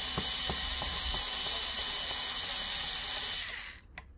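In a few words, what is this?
electric screwdriver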